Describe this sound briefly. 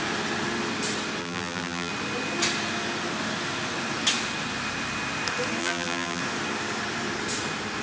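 Flatbed UV printer's print carriage shuttling back and forth over the board with a steady mechanical hum.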